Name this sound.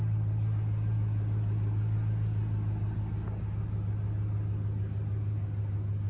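pickup truck engine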